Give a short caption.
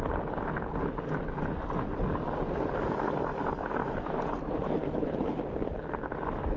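Steady rushing noise of a fat bike riding along an icy snow trail: wide tyres rolling over snow and ice, with wind on the microphone.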